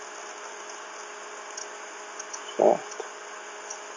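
Steady faint microphone hiss with a few soft clicks of a computer mouse, and one brief low voice sound, like a short hum, nearly three seconds in.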